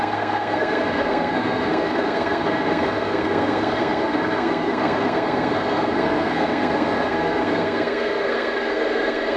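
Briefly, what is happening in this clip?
Old Craftsman drill press, converted for milling, running with a 3/16-inch end mill cutting a keyway in 3/4-inch cold-rolled steel: a steady machine whine made of many pitched tones.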